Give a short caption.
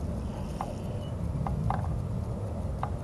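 Wind rumbling over the microphone, with a scattering of faint short clicks in the first two thirds.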